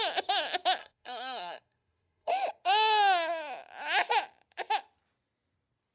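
A high-pitched wordless voice, laugh- or cry-like: a quick run of short syllables, then a longer sound whose pitch swells up and falls back about three seconds in. It stops about five seconds in.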